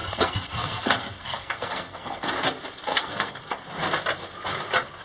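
Footsteps of people walking on the gravelly rock floor of a narrow mine tunnel: an uneven series of boot crunches and scuffs, about two a second.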